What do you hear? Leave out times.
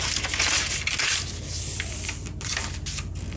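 Paper drawing rustling and crackling against a wall as a hand presses it flat, in a few short bursts, over a steady low hum.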